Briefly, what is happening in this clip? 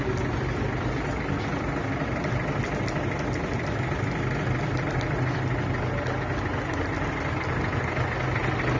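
Hino FM six-wheeler truck's diesel engine idling steadily.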